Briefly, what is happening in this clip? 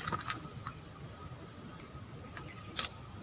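Insects in tropical riverside forest droning steadily on one high pitch.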